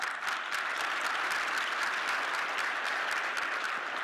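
Audience applauding steadily, a dense patter of many hands clapping.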